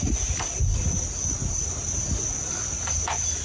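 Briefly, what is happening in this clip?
Steady, high-pitched trilling of an insect chorus, with irregular low rumbles underneath.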